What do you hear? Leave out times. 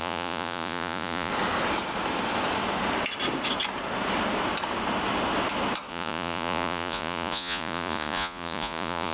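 Clicking, tapping and scraping of metal parts as the Incra router fence and its positioner are adjusted and fastened by hand: many sharp clicks over a continuous rasping noise, with two short pauses.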